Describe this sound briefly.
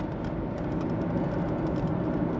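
Steady car cabin noise: a low, even rumble of engine and tyres on the road inside a car.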